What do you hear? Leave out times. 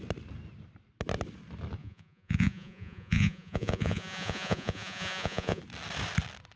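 Fireworks display: aerial shells bursting one after another, sharp bangs in quick clusters.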